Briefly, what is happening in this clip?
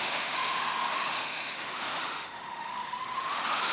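Toy remote-control car's small electric motor whining as it drives across a tile floor, stopping and starting several times, with the pitch rising and falling as it speeds up and slows.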